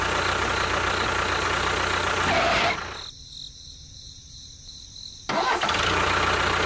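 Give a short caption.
Steady engine-like running sound for a miniature model tractor.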